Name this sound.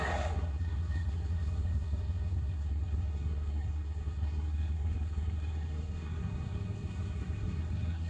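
freight train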